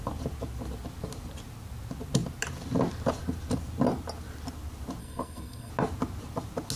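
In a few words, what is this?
screwdriver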